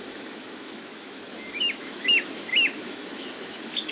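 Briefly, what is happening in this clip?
Truck engine running and fading away as it drives off. Birds chirp over it: a few single chirps.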